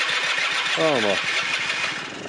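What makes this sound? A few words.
scooter engine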